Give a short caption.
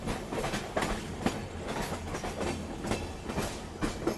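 Passenger train wheels clattering over rail joints and pointwork where tracks merge at a junction: a quick, irregular run of sharp clicks over a steady rumble.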